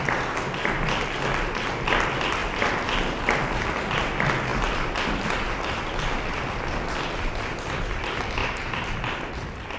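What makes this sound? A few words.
audience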